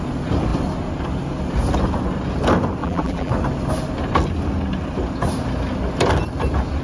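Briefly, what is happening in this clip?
Front-loading garbage truck fitted with a Curotto Can, its diesel engine running loudly under repeated sharp bangs and clanks from the collection equipment.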